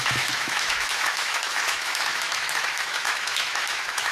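Concert audience applauding: many hands clapping at once in a steady, dense patter.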